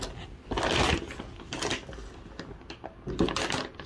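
Plastic wrapping of a packaged washing-machine cover crinkling and rustling as it is handled and turned over, in a few short, irregular rustles.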